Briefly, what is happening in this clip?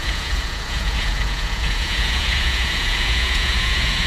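Go-kart engine running continuously, its pitch drifting slowly up and down, over a heavy low rumble.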